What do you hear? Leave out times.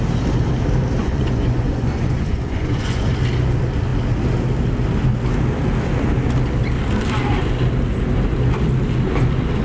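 Heavy machinery running at a steady, even drone with a low hum and a hiss over it, with a few faint knocks now and then.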